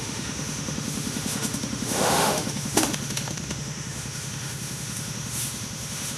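Asian elephant working banana stalks with its trunk: a short hissing whoosh about two seconds in, then a sharp snap half a second later. Under it runs a steady low throbbing hum.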